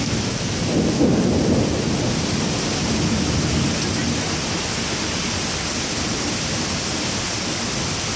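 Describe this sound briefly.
Heavy thunderstorm downpour: rain pouring steadily, with low rolls of thunder swelling up several times.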